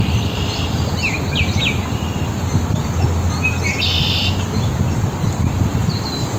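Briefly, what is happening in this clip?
Birds chirping and trilling on and off.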